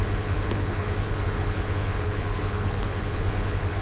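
Two computer mouse clicks, each a quick double tick of press and release, just under a second in and about three seconds in, over a steady low electrical hum and hiss.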